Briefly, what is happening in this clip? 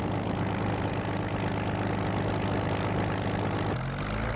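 Two Curtiss P-40 fighters' piston engines running at idle.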